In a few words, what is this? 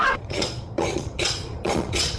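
cat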